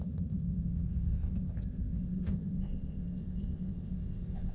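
Off-road 4x4's engine running steadily at low revs while crawling up the track, with a couple of sharp clicks.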